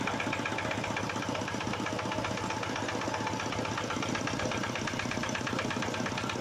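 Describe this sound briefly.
Diesel engine of a generator set, started by hand crank, running steadily with a fast even beat.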